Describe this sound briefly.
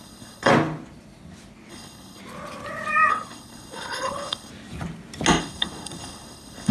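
A domestic cat meowing several times, short rising-and-falling calls.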